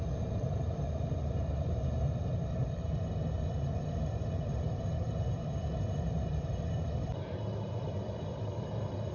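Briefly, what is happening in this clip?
Natural-gas burner firing steadily, a loud continuous low rumble of combustion.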